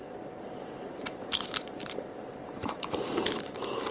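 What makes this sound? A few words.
plastic cup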